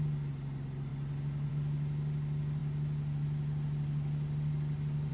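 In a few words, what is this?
car engine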